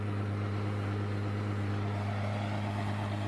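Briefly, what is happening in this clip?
DeTomaso P72's V12 engine being started: a brief crank.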